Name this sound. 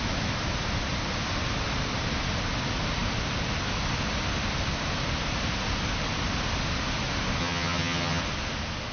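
waterfall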